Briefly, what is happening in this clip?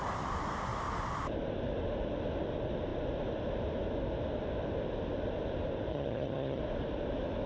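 Steady, loud rushing noise with no clear pitch or rhythm.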